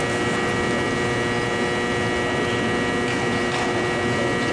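Steady electrical hum made of several unchanging tones over a low hiss, with two faint ticks about three and a half seconds in.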